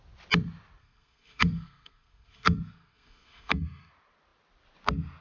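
A plastic felling wedge being driven into a saw cut in a large log, struck five times at about one blow a second, each a sharp crack over a dull thud. The wedge opens the kerf to free a pinched chainsaw bar.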